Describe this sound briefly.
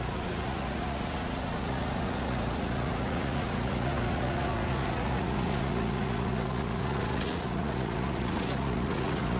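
Toro Power Max 824 OE snowblower's single-cylinder engine running steadily after a carburetor rebuild, newly back from a no-start and running well.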